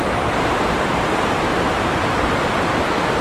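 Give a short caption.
Steady rush of water from a small waterfall and shallow stream flowing over pebbles.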